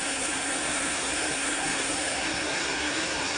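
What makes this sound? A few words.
hot air station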